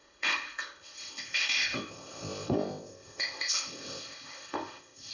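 Metal spoons and forks clinking and scraping against plates and a serving pot while rice is dished out. The sound comes as a string of separate sharp clinks, with a duller knock, the loudest, a little before the middle.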